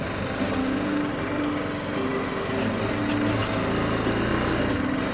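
BMW G310GS single-cylinder engine running at low speed as the motorcycle rides a dirt trail, its pitch shifting slightly with the throttle.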